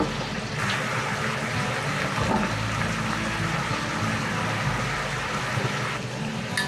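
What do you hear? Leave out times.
Stir-fry of vegetables, pork and shrimp sizzling in a frying pan.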